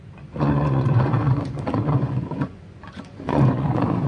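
Cast-iron bench vise body being turned on its swivel base, the upper casting scraping around on the lower turntable in two pushes: a longer one of about two seconds, then a shorter one near the end.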